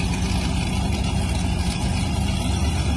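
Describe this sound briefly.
V8-swapped Mazda Miata drag car engine, loud throughout. It rises to a high rev and holds there on the two-step launch limiter.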